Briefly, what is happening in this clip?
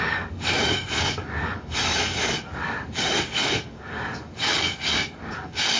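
Paintbrush bristles brushing and dabbing acrylic paint on a canvas.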